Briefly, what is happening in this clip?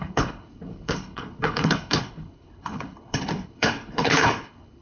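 Small scissors snipping white nail-art film into thin strips.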